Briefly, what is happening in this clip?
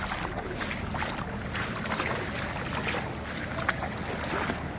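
Rainwater flowing across a flooded paved road: a steady rushing wash with many small splashes.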